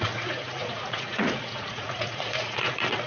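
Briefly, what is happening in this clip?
Potatoes and kohlrabi cooking in oil and a little water in a kadai, after spices have been added: a faint steady sizzle.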